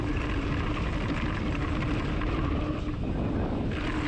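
Mountain bike rolling fast down a dirt trail: wind rushing over the camera's microphone and tyres on packed dirt, with the rear freehub buzzing steadily while coasting. The buzz falls silent for a moment a little after three seconds in.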